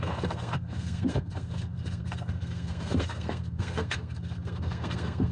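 Handling noise from a foam model airplane and its foam packaging box: several separate light knocks and clicks as parts are lifted out and set down, over a faint steady hum.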